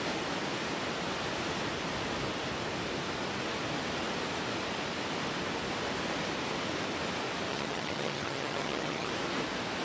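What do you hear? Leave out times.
Steady, loud rush of a waterfall: falling water as an even, unbroken noise.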